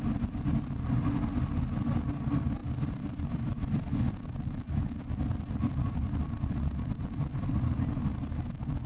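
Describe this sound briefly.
Long-distance coach running at highway speed, heard from inside the passenger cabin: a steady low rumble of engine and road noise.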